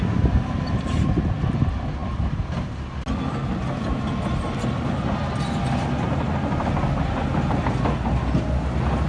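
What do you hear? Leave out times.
Bulldozer's diesel engine running, with the metallic clanking and squeaking of its steel crawler tracks.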